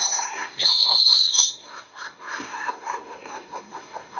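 Trainer's whistle blown twice, a steady high-pitched note each time: the first ends just after the start, and the second, louder blast comes about a second in and lasts under a second. Quieter voices and splashing follow.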